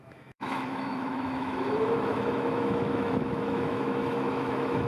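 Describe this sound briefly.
Fire engine's diesel engine running with a steady drone and whine in the station bay.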